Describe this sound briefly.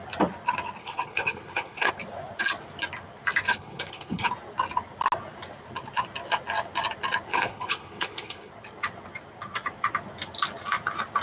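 Screwdriver working the small screws of a hard drive while the drive and its circuit board are handled: a run of irregular light clicks and ticks.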